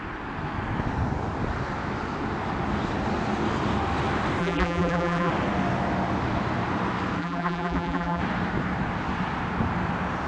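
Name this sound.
engine traffic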